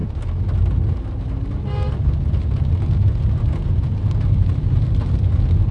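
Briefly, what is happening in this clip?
Rain pattering on a car's windshield and body, heard from inside the cabin over steady tyre and road rumble.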